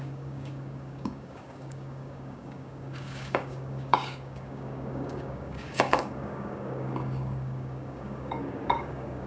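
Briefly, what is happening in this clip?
A knife chopping on a cutting board.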